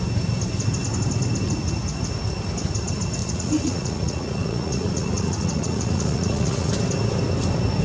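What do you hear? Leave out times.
Steady outdoor background: a low rumble.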